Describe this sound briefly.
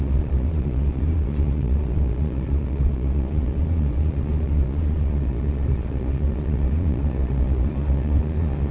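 Airbus A320 cabin noise heard from a window seat over the wing on approach: a steady low rumble of the jet engines and rushing airflow, unchanging throughout.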